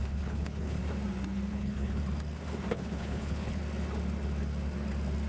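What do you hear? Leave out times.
Ford Bronco II engine running under load while the 4x4 crawls along a rough off-road trail.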